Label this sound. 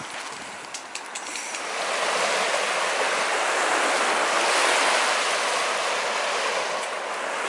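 lake waves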